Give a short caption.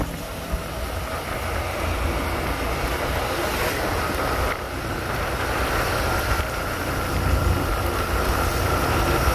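Steady engine and road noise of a vehicle travelling along a narrow road, with a low wind rumble on the microphone.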